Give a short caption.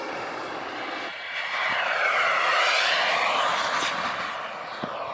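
JetCat P-180 turbine of a BVM Ultra Bandit RC jet: a thin high whine at low power.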